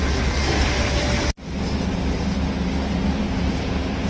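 Outdoor background rumble, steady and low. It breaks off abruptly for an instant about one and a half seconds in, then resumes with a steady low hum added.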